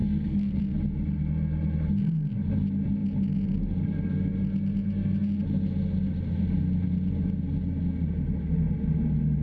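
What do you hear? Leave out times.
Motorcycle engine running under way, heard from a camera mounted on the bike with wind noise. The engine note shifts in pitch through the bends.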